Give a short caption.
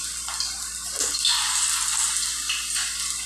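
Pork meatballs deep-frying in oil in a steel wok.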